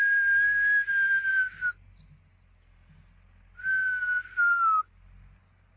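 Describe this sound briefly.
A person whistling four long notes, each sliding slightly downward.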